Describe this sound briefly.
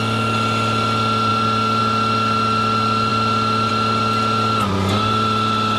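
Electric power tool motor running with a steady whine. Its pitch sags briefly several times as it is pressed into the work.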